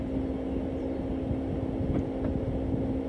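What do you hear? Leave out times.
A steady mechanical hum with a low rumble under it, and a few small knocks and scuffs while a goat is pushed into a pickup truck's back seat.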